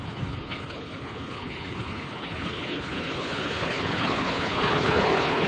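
Street traffic noise, with a motor vehicle's engine growing steadily louder over the last couple of seconds as it comes near.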